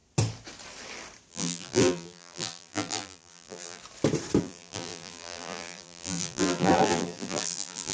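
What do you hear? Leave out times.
A plastic bottle handled and knocked down on a stone kitchen countertop again and again.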